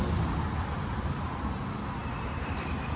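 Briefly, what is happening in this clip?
Steady low rumble of an idling truck engine with busy-road traffic around it, while a car hauler is being unloaded.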